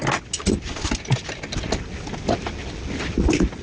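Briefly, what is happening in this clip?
Grooming scissors snipping through a Shih Tzu's long coat, an irregular run of sharp metallic snips, with several louder bursts of rustling and handling noise as the dog shifts on the grooming table.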